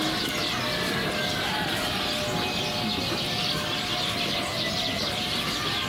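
Small birds chirping in the background: a steady scatter of many short, high calls, with no single call standing out.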